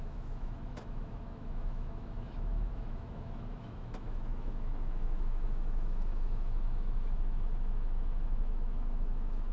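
Heavy diesel machinery running with a steady low drone, growing louder about halfway through and then holding steady.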